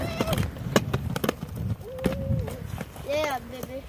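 Inline skate wheels rolling on an asphalt path: a low rumble with scattered sharp clicks and knocks. Children give three short calls over it.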